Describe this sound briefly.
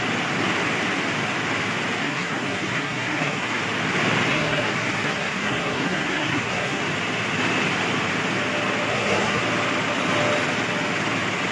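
Steady, even background noise with no rhythm or pitch, like a running machine or ventilation; it stays level throughout.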